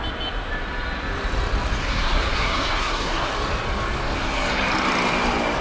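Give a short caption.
A passing vehicle.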